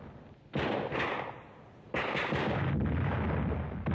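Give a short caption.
Siege cannon fire.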